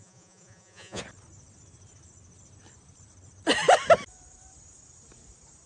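Crickets chirring steadily in high, even pulses, with a woman's short burst of laughter about three and a half seconds in.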